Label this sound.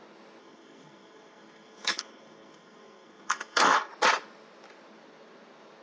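spray paint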